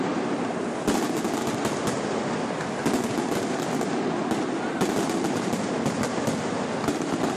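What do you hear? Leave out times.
Fireworks display: a dense, continuous crackling of bursts and bangs.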